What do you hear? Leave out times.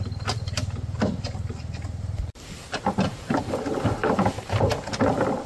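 Intermittent metal clicks, clinks and knocks of tools and parts being handled on a Honda underbone motorcycle's kick-start mechanism as it is taken apart. No engine is running.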